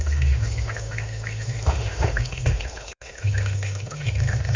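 Water trickling and dripping in a kitchen sink, with many scattered light clicks and taps.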